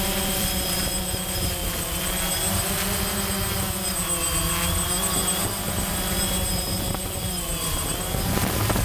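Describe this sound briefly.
DJI Phantom quadcopter's motors and propellers buzzing in flight, heard from on board the drone, the pitch wavering up and down as the motors change speed. Wind rumbles on the microphone underneath.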